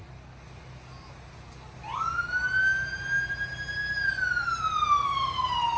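A siren wailing: about two seconds in, one slow tone rises, holds level for a couple of seconds, then slowly falls in pitch as it runs on.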